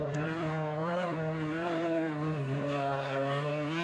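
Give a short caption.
Autocross race cars' engines revving hard on a dirt track, the pitch rising and falling with throttle and gear changes as the cars pass.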